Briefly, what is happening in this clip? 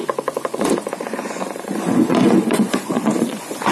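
A string of clicks, knocks and scraping from handling and movement close to the microphone.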